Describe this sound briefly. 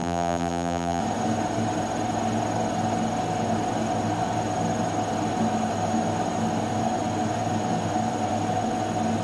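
Vacuum cleaner motor running steadily with its suction hose nozzle pressed against the bare skin of a stomach: an even rushing hum with a thin high whine, unchanging throughout.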